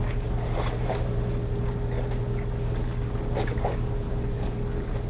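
Small waves lapping and trickling against the rocky shoreline, heard as scattered short splashy sounds over a steady electrical hum from the camera's microphone system.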